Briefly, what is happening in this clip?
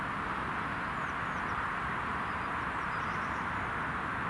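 Steady outdoor background hiss, with a few faint, short, high chirps of small birds.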